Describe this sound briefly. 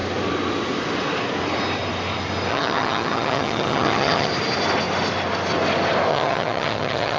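Jet engine noise from a Gulfstream G550 business jet.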